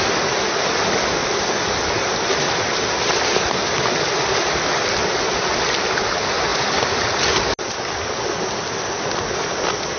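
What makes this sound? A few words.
stream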